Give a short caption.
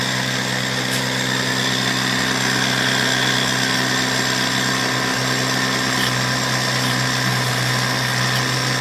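Universal motor rewired as a pulse motor, driven by a switching circuit, running steadily with a hum and whir.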